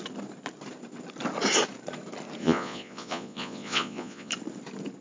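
Close-up eating sounds of a person chewing rice and chicken, with a run of short wet mouth clicks and a few louder chews about two seconds in and near the middle.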